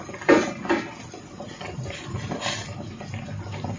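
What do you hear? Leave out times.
A wooden spoon stirring water spinach through sinigang broth in a stainless steel pot, the liquid sloshing. A few knocks of the spoon against the pot.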